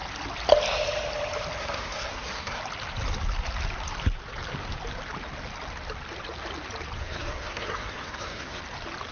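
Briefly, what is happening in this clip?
Rain and running water: a steady wash of falling water.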